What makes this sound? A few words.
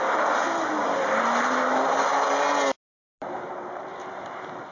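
rally car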